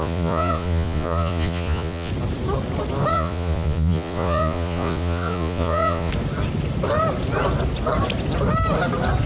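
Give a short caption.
Mallard hen and ducklings calling.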